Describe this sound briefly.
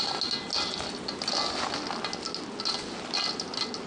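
Bakery kitchen handling sounds.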